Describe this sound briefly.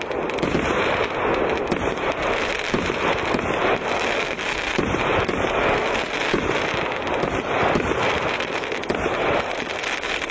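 Le Tigre Pyrokit 64 fireworks firing in quick succession: a dense, unbroken stream of small pops and crackles as tails rise and stars burst, with a sharper bang standing out now and then.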